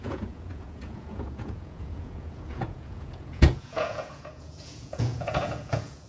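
Metal knocks and clatter of a baking tin handled at a small countertop electric oven, with scattered light clicks, one sharp knock about three seconds in that is the loudest, and two bursts of clattering after it. The sound stops abruptly near the end.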